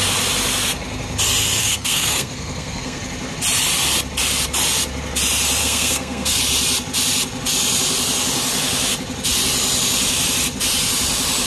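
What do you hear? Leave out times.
Spray gun hissing as paint is sprayed onto a mag wheel.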